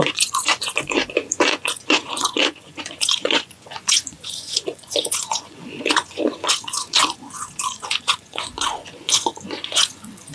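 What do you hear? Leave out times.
A person chewing and crunching food close to the microphone: many quick crunches and mouth clicks.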